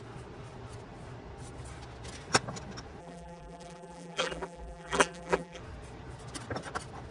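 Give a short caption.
A drill press spinning a wire brush with a rusty steel license plate pressed against it: a steady motor hum under loud scraping as the brush strips rust from the metal.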